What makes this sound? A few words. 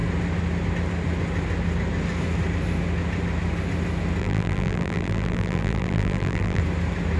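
minibus engine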